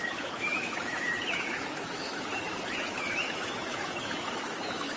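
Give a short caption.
Steady rushing water like a flowing stream, with short high chirps now and then.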